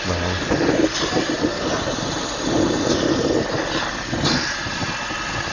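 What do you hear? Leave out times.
A vehicle engine running under a steady, loud rushing noise, heard through an outdoor phone video.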